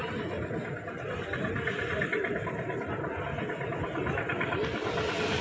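Steady engine drone and rushing noise aboard a passenger launch under way on the river, with faint chatter from people on board.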